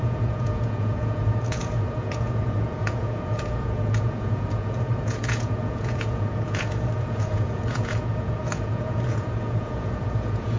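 Iron filings being shaken out onto a sheet of paper in short irregular bursts, a dry rattle and patter of small grains, over a steady low hum.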